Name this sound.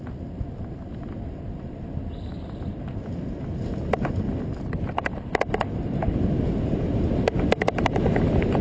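wind noise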